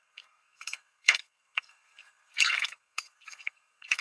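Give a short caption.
Fast-forwarded sound of a spoon scraping and clinking against a mixing bowl and small dessert pots as the whipped dessert is spooned out: a quick, irregular run of short, sharp clicks and scrapes, thin and high because the audio is sped up.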